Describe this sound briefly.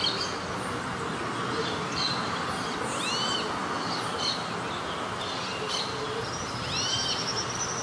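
Steady hiss of rain falling on leafy plants, with birds calling over it.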